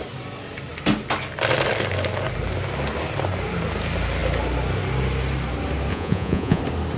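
Dry grated soap flakes with baking soda pouring and sliding out of a plastic bowl into a plastic tub, giving a steady rustling hiss. A few sharp knocks of plastic on plastic come about a second in and again near the end.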